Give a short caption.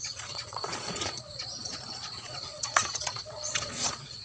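Dry sticks and twigs being handled, with a few sharp cracks and clicks, while birds call softly in the background.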